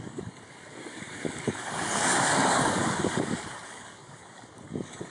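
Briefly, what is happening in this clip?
Very small Lake Michigan surf washing in around slabs of shore ice, two waves swelling up and falling back, with many short splashy crackles as the water slaps against the ice and sand.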